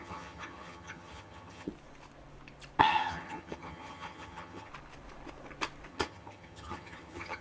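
Close-miked biting and chewing of juicy watermelon, with soft wet crunching. There is one sudden loud sharp click about two and a half seconds in, and a couple of smaller clicks a few seconds later.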